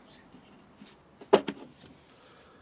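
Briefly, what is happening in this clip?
Steel parts of a brake caliper piston rewind tool clinking and knocking as they are handled and a plate is slid over the threaded winder.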